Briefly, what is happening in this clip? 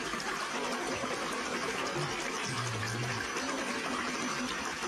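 Water sloshing and trickling in a shallow creek as a 1/10-scale RC crawler truck wades through it.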